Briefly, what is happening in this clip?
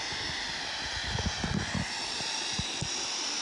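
Ground fountain firework spraying sparks with a loud, steady hiss.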